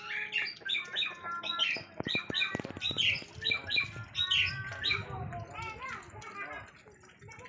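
A bird squawking in a rapid series of short, falling calls, about three a second, with a few sharp clicks around the middle.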